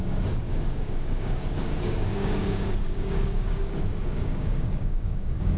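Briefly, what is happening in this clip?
Loaded heavy truck's diesel engine and road noise heard from inside the cab: a steady low drone, with the engine note swelling and fading several times as the truck begins a descent.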